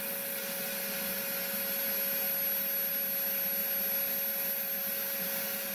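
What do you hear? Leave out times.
LPKF 93s PCB milling machine routing out a circuit board's outline with a 2 mm contour router, its spindle and dust extraction giving a loud, steady whine.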